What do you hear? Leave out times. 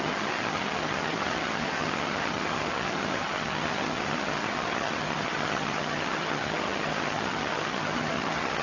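Small waterfall cascading over stepped rock ledges into a shallow creek: a steady, even rush of water.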